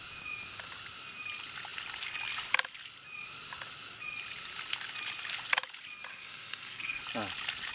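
Water spurting and hissing out of the open brass waste valves of a hydraulic ram pump, with a sharp clack as a valve slams shut about two and a half seconds in and again about three seconds later. The pump is being primed by hand until it cycles on its own.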